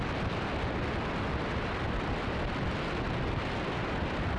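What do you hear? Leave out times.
Loud, steady wind noise buffeting the microphone of a moving motorcycle, mixed with the running of the Yamaha XT600E's single-cylinder engine.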